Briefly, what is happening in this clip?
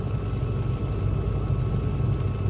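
Helicopter in steady flight heard from inside the cabin: a loud, even drone of rotor and engine with a constant high whine over it.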